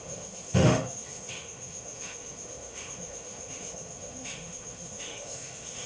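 A cricket chirping steadily, a rapid even train of high-pitched pulses, with one short, louder sound about half a second in.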